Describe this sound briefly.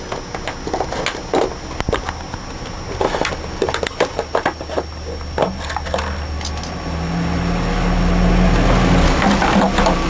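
A Dalmatian chewing a plastic drink bottle: rapid, irregular crackling and crunching of the thin plastic.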